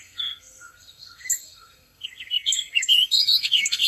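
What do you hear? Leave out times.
Several songbirds singing together in a spring dawn chorus: overlapping short phrases throughout.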